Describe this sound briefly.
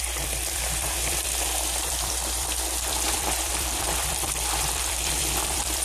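Breaded buffalo fish fillets deep-frying in hot oil.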